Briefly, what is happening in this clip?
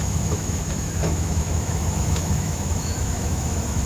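Steady high-pitched chorus of insects such as crickets, over a low rumble.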